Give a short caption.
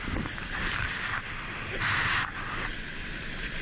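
Seawater sloshing and splashing right at a water-level microphone as a surfboard is paddled through shallow whitewater, over the steady noise of breaking surf.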